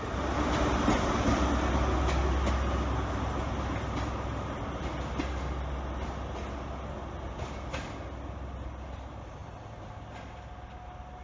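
InterCity 125 High Speed Train pulling away: the diesel power car runs and the wheels rumble, loudest about half a second in, then the sound fades steadily as the train moves off.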